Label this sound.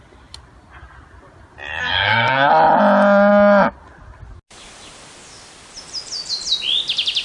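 cow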